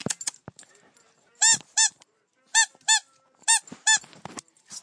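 A rubber squeaky toy being squeezed and released over and over, the squeaks coming in pairs: three pairs about a second apart, then one more squeak near the end, all at the same pitch. A few short knocks of handling come in the first second.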